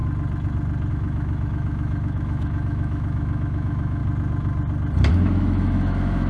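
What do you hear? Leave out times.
Bobcat E35 compact excavator's diesel engine running steadily.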